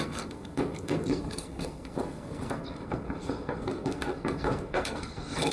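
A screwdriver driving screws to fix a plastic smoke alarm base to a wooden rafter, heard as a string of irregular sharp clicks and scrapes of the tool and plastic, with a louder scrape just before the end.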